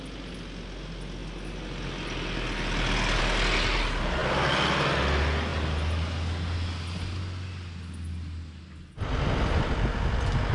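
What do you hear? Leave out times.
Isuzu D-Max ute's diesel engine running with tyre noise as it drives along dirt and sand tracks toward and past the camera, in three clips.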